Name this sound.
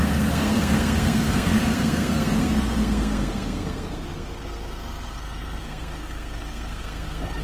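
truck engine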